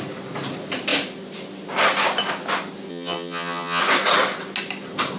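Metal spoons scraping and clinking against a small bowl and a jelly jar as jelly is scooped out and scraped off, in short, irregular bursts of clicks and scrapes.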